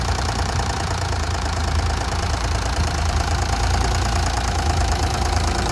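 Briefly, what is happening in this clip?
Vintage tractor's engine running steadily under load as it pulls a mounted plough through stubble.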